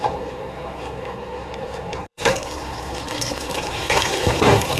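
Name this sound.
pouring water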